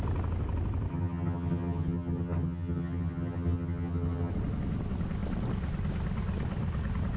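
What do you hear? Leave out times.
Motorcycle on the move: a steady, loud engine drone and low rumble that holds even, without a break.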